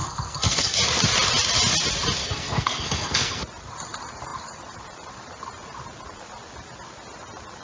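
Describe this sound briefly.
A sudden loud burst.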